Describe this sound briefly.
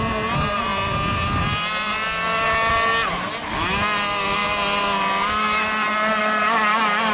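Gas-powered RC hydroplane boat's small two-stroke engine running at high revs, its pitch repeatedly dipping and rising again as the boat speeds and turns across the water.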